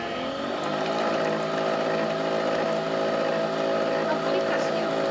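Nespresso Vertuo capsule machine running its cleaning cycle, with water streaming from its spout into a glass: a steady motor hum, rising slightly in pitch just at the start.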